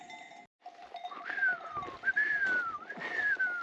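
A person whistling three long falling notes in a row, each sliding smoothly down in pitch, a herding whistle calling grazing cattle to move on home.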